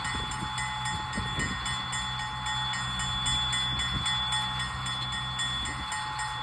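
Diesel switcher locomotive running slowly as it pulls passenger cars, with a steady engine drone and a steady high whine, and a few clanks from the train.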